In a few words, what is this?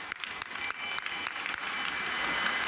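bell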